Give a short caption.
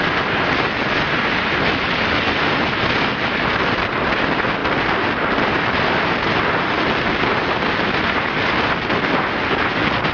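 Steady rush of wind on an onboard camera microphone riding on an RC flying-wing plane in flight, mixed with the plane's propeller running.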